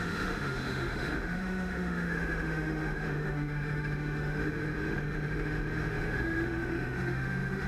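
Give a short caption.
Onboard sound of an open-cockpit sports racing car's engine pulling hard at high revs, around 6,000–6,800 rpm, with steady wind rush.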